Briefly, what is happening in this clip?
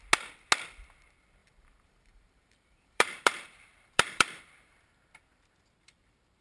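Semi-automatic pistol fired in fast strings of shots.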